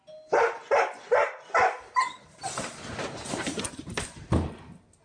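A faint two-note doorbell chime, then a dog barking loudly about five times. After that comes a stretch of rattling and clattering of the wire crate as he pushes his way out, with one loud knock near the end.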